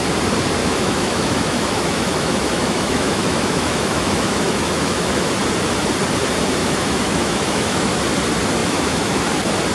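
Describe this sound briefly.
Rhine Falls: the river Rhine pouring over the falls and through white-water rapids, a loud, steady rush of water.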